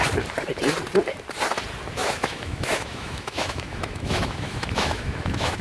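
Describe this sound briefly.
Footsteps of boots walking through thin snow, a steady series of short crunches at a walking pace.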